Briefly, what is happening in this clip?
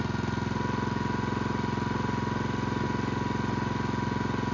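Small gas engine of a Split Fire 2265 hydraulic log splitter running steadily, its note shifting a few times. Several short sharp cracks and knocks of hickory being split and set down.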